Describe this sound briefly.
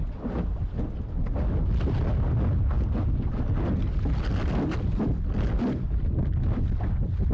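Wind buffeting the microphone of a deck-mounted camera on a small sailboat under way.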